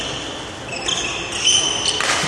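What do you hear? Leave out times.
Court shoes squeaking and feet landing on a wooden sports-hall floor in quick, irregular bursts of badminton footwork, echoing in the large hall.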